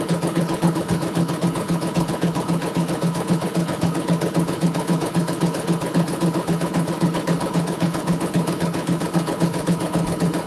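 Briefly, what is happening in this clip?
CNY E900 computerized embroidery machine stitching a design on a test run, its needle working in a rapid, even rhythm over a steady motor hum.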